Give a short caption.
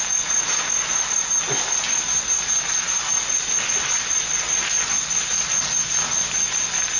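Insects chirring in a steady, fast-pulsing, high-pitched trill.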